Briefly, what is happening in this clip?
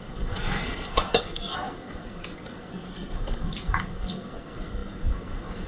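Scattered light clinks and knocks of tableware, a plate and a drinking glass, handled at a meal table.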